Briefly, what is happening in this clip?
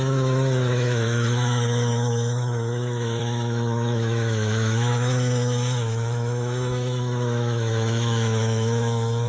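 Small 63cc two-stroke go-kart engine running hard, its pitch repeatedly rising and dipping as the throttle is worked.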